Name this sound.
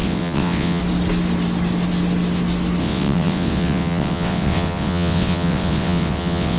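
board rubbing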